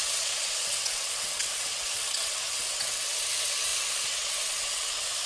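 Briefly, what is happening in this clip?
Sliced vegetables sizzling steadily in oil in a pot over a high gas flame.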